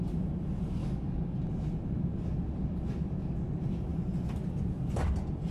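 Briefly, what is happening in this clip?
VR double-deck InterCity train running, heard from inside the carriage: a steady low rumble with scattered sharp clicks and knocks as the wheels cross rail joints and points.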